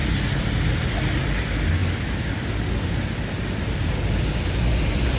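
Steady traffic noise of cars passing on a wet city street.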